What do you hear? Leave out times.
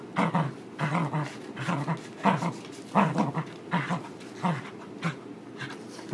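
Pembroke Welsh Corgi play-growling in short repeated bursts while tugging on a rope bone.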